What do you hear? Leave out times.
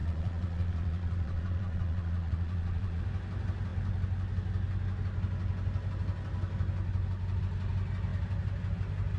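1999 Ford F-350 Super Duty's 7.3-litre Power Stroke V8 turbo-diesel idling steadily.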